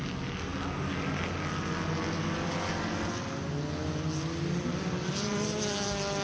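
Enduro race car engines running on the track over a steady low drone, with one engine's pitch climbing slowly as it speeds up.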